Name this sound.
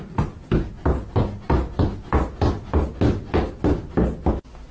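high heels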